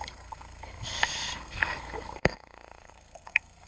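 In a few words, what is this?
diver bubbles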